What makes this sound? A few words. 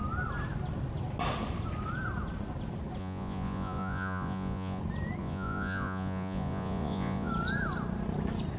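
animal call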